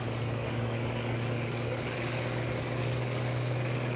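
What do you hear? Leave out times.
Farm pulling tractor's diesel engine working at full load as it pulls the sled, loud and steady.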